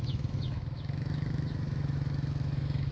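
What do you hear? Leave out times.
Small motorbike engine running as the bike rides along a dirt track, with a rumble of wind and road noise.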